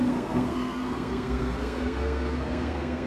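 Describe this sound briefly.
Berlin U-Bahn class H train pulling out of the station and speeding away. Its traction motors whine in several tones that rise steadily in pitch as it accelerates, over a low rolling rumble that eases slightly as it moves off.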